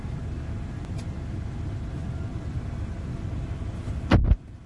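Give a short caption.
Steady low road and engine rumble inside a moving car's cabin.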